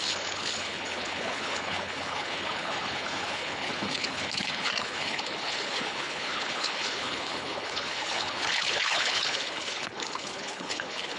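Steady flowing water of a trout stream, with a few brief knocks over it, the sharpest about nine and a half seconds in.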